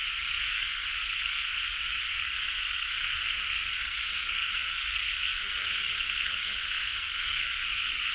關渡里, Taipei City - Frogs sound
Frogs sound, Traffic Sound, Environmental Noise
Binaural recordings
Sony PCM D100+ Soundman OKM II + Zoom H6 MS